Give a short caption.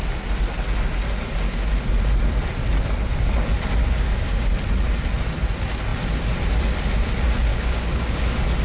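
A car driving in heavy rain: steady rain noise over the deep rumble of the moving car and its tyres on the wet road.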